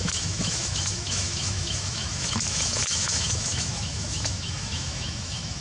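Forest-floor ambience: a faint high chirp repeating about three times a second over a low steady background, with a few sharp clicks and crackles, the loudest about three seconds in. The sound cuts out abruptly near the end.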